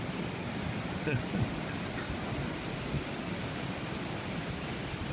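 Steady outdoor background hiss picked up by a phone microphone, with a brief faint vocal sound about a second in.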